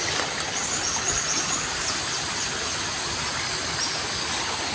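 Steady rush of a swollen, muddy river flowing past the bank, with a thin, steady, high insect drone over it.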